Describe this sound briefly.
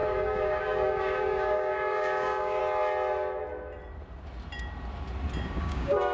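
A freight train's diesel locomotive horn sounds three blasts.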